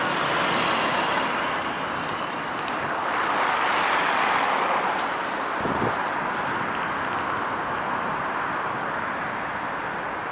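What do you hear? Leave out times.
Busy multi-lane highway traffic: a continuous roar of tyres and engines from cars and heavy trucks, swelling several times as vehicles pass close by.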